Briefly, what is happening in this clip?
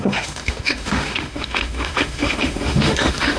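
Close-miked chewing and biting of a grilled meatball skewer (hot bar): wet mouth sounds and crunchy bites.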